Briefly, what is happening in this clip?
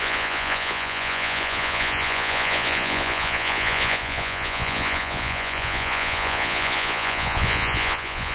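A dense crowd of hybrid magur catfish splashing and churning the water surface as they feed on floating pellets: a steady, loud rain-like hiss of splashing water that shifts abruptly a few times.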